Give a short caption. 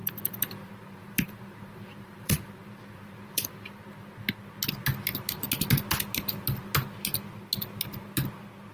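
Typing on a computer keyboard: irregular runs of key clicks with pauses between them, and a few single, sharper key presses.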